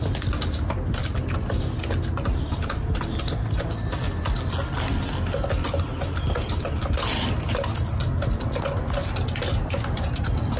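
Hens pecking at a seed block and dried black soldier fly larvae on a treat table: a quick, irregular patter of beak taps.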